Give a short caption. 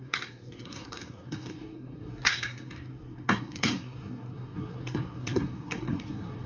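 Irregular light clicks and taps against a glass mixing bowl as chocolate chips are dropped into cake batter and folded in with a silicone spatula, over a low steady hum.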